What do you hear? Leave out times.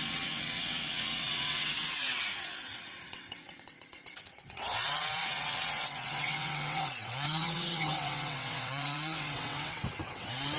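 Two-stroke chainsaw revving up and down as it cuts logs.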